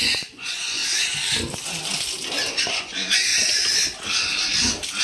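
Pigs in a backyard piggery squealing in repeated loud bursts, with grunts in between.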